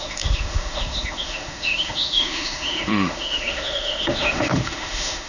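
Songbirds chirping and singing in the background, with a few low rumbles of wind on the microphone early on. A single sharp knock about three-quarters of the way through is the loudest sound.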